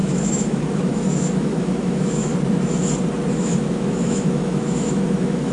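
Vintage straight razor, freshly honed on a 1000/6000-grit stone, shaving lathered whiskers: about eight short, scratchy scraping strokes, a little more than one a second, over a steady low hum.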